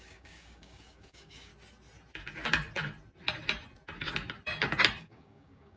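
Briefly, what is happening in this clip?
Crispy fried hash brown slid from a frying pan onto a plate.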